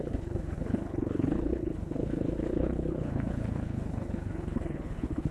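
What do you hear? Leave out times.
KTM dirt bike engine running as the bike is ridden along a rough dirt track, its revs rising and falling with the throttle.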